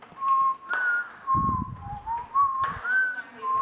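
A person whistling a short tune: clear single notes stepping up and down, several of them held briefly, with a few sharp taps and a low thud about halfway through.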